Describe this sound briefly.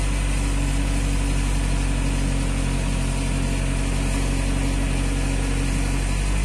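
Delivery truck's engine running steadily at a constant speed while its load of kerbs is unloaded.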